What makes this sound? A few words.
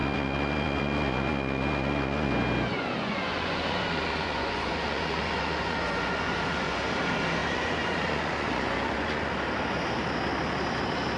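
truck engine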